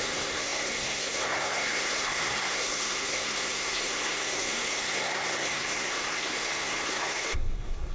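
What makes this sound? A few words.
water tap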